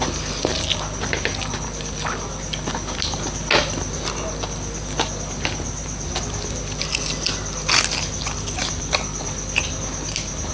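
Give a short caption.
Close-miked chewing and mouth smacks with scattered sharp clicks, from eating rice mixed by hand with dal and mashed potato.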